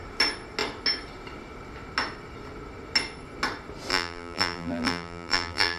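Hand hammer striking red-hot iron on an anvil while forge welding the folded layers of a lock bolt's nose into one solid mass. About a dozen sharp blows come at an uneven pace, with a short pause about half a second in, and each blow leaves a brief high ring from the anvil.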